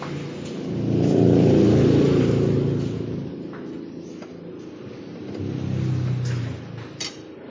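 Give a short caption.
Metal tools and parts clink and knock as a motorcycle engine crankcase is worked on by hand.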